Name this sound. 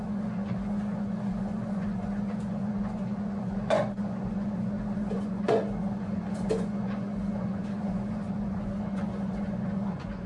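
hum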